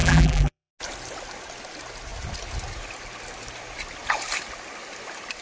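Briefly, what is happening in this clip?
Shallow river running over stones, a steady rushing and trickling.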